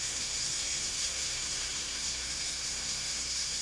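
Airbus A400M Atlas's turboprop engines running on the ground with the propellers turning: a steady hiss with a high, even whine.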